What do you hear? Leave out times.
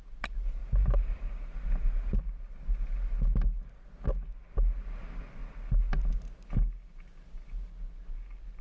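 Helmet-camera audio of a downhill mountain bike running down a rough dirt trail: wind rumbling on the microphone.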